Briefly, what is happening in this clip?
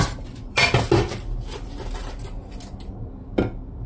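Ceramic plates being moved, set down and slid on a kitchen countertop.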